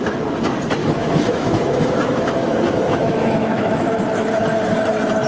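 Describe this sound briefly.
Train of old passenger coaches with an electric locomotive at the rear rolling past close by, wheels clacking over the rail joints.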